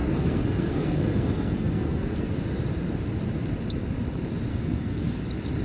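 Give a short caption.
Wind buffeting the microphone as a steady low rumble, with a few light metallic clicks from a steel unhooking tool being worked against the hook in a small fish's mouth.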